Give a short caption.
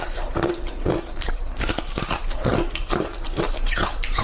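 Hard frozen ice being bitten and chewed: dense, irregular crunching and cracking.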